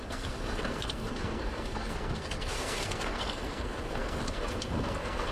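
Mountain bike riding fast down a dirt trail: tyres running over dirt and dry leaves, the bike rattling and clicking over bumps, with wind rumbling on the microphone.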